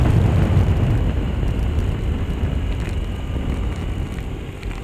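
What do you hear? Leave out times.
Wind buffeting the handlebar-mounted camera's microphone, mixed with engine and road noise from a Suzuki Burgman scooter on the move.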